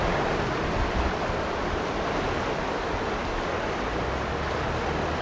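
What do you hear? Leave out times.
A low rumble of wind on the microphone.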